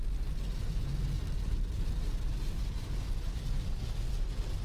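Steady cabin noise of a car driving through heavy rain: tyres hissing on the wet road and rain on the car's body and windows, with a deep rumble underneath.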